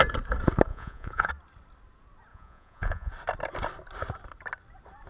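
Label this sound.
kayak paddling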